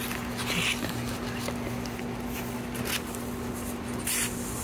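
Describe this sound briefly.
Soft rustling of paper towel being handled and pressed, about three brief rustles, over a steady low hum.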